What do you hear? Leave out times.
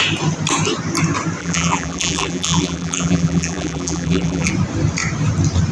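Close-miked mukbang eating sounds: wet mouth clicks and smacks from chewing chicken curry and rice, with fingers squishing and mixing the rice, in irregular short clicks.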